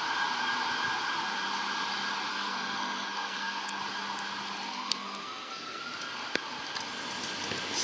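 Siren of a responding FDNY emergency vehicle, slowly fading, with one rising sweep in pitch about four and a half seconds in; it cuts off suddenly near the end.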